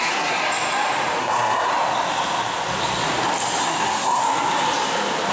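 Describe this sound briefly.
Racquetball play: the ball struck by racquets and smacking off the court walls and floor, echoing in the enclosed court, over a steady loud background din.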